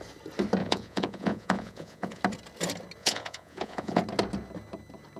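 Irregular clicks, knocks and rattles as a BMW E38's rear power window regulator, a metal rail with its cable, is worked out through the inner door panel opening.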